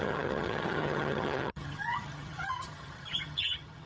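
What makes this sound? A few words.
budgerigar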